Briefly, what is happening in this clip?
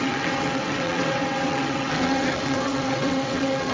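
Loud, steady sugar mill machinery: conveyors and elevators carrying shredded sugar cane, with a constant motor hum and its overtones under a hiss.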